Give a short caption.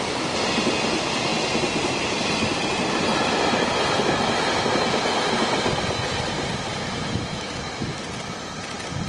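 A freight train of container wagons and tank wagons rolling past on an electrified line.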